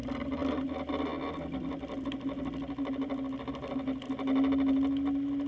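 Steady low machinery hum carried through the water from an offshore production platform, picked up through a GoPro's underwater housing. It swells louder for a second or so about two thirds of the way in.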